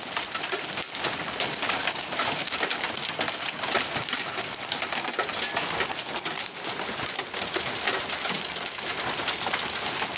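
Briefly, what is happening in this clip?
Small hail, up to half an inch across, coming down steadily with rain: a dense patter of countless small ticks and impacts.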